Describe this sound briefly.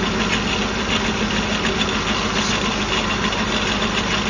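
Centre lathe running steadily with a constant hum while its compound rest is fed by hand, turning a taper on a metal workpiece.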